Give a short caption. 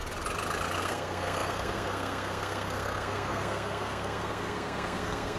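Shunting tractor's engine running steadily as it drives along the rail track.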